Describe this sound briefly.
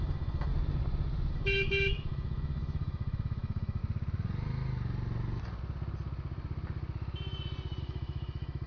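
Bajaj Dominar 400's single-cylinder engine running on the road.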